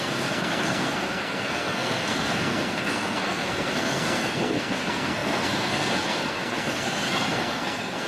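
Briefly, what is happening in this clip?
EWS freight train's wagons rolling past at a steady speed, a continuous sound of steel wheels running on the rails.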